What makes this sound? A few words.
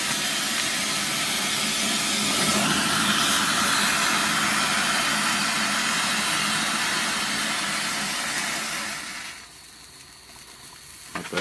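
burning rocket fuel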